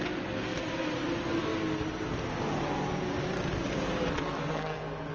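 GT race cars passing along the straight at speed, their engines running at high revs and overlapping into one loud, continuous sound that eases slightly near the end.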